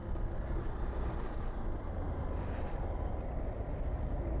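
Benelli TRK 502X parallel-twin motorcycle being ridden: steady engine and road noise under heavy wind rush on the microphone. A short horn beep comes near the end.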